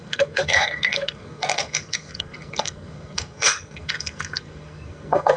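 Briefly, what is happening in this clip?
Irregular clicks, taps and handling knocks of a plastic toy train engine being screwed and fitted back together with a small screwdriver, with about a dozen louder knocks among the lighter clicks.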